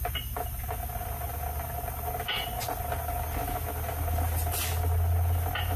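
Broomstick shoving a rag down a car's axle tube: a few scattered knocks and scrapes, the sharpest nearly two and a half seconds in, over a steady low hum that grows a little louder in the second half.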